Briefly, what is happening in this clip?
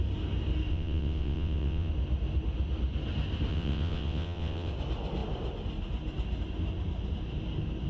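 Loaded coal hopper cars rolling past: a steady, loud rumble of steel wheels on rail with a steady high-pitched ring over it.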